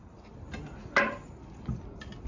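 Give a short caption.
Sharp metal clanks and knocks from a heavy Unimog truck wheel and hand tools being worked at the hub and wheel nuts as the wheel is refitted.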